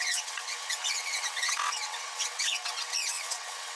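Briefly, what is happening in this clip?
Scattered small clicks, scrapes and brief squeaks of hands handling cans, lids and packets on a table.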